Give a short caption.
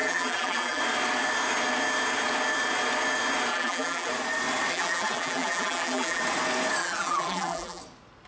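Electric stand mixer with a balloon whisk beating eggs and sugar in a steel bowl.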